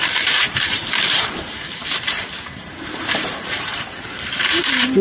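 Fresh leafy greens being torn and snapped by hand: a handful of short, crisp crackling rustles with short pauses between them.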